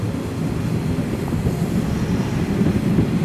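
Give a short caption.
Narrow-gauge steam train running, heard from one of its coaches: a steady rumble and clatter of the wheels on the rails.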